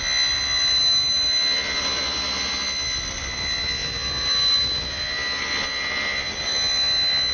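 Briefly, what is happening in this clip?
Table saw with a thin-kerf carbide blade running with a steady, loud, high-pitched whine while ripping a thin mahogany plywood panel into a narrow strip.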